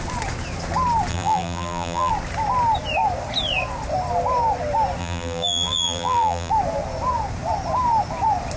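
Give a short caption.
A chorus of birds calling, a steady stream of short arching low notes, with now and then a quick run of high chirps or a trill.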